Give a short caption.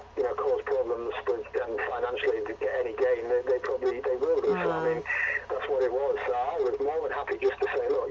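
Continuous speech: a person talking through a thin, narrow-band, telephone-like line.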